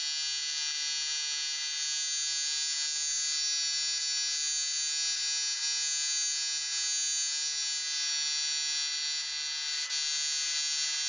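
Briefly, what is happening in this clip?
TIG welding arc buzzing steadily and evenly, with a strong high hiss, as a crack in a Volkswagen 1.9 diesel's aluminium cylinder head is fused with doubled filler wire.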